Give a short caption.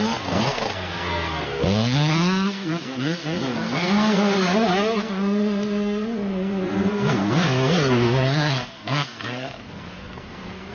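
Youth dirt bike engines revving as riders come down a downhill race section one after another, the pitch climbing and dropping with each throttle change and gear shift. Each bike grows loud as it passes close.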